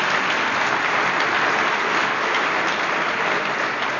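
Audience applauding, a dense, steady clapping from a large crowd.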